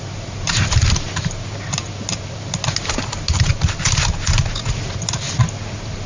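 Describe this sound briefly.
Computer keyboard typing and mouse clicks: scattered keystrokes in short runs, over a faint steady low hum.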